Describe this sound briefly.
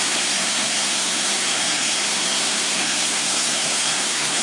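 Steady rush of water pouring over a small man-made dam in several cascades.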